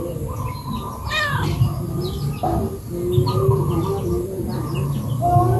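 Small birds chirping in short, scattered calls, over a faint wavering background hum.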